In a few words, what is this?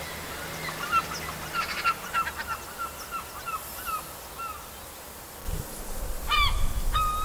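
birds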